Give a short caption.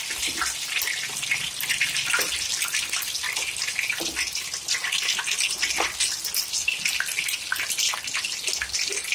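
Batter-coated green bajji chillies deep-frying in hot oil.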